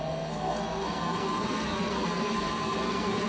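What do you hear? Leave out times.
Replacement inducer motor of an ICP gas furnace starting up.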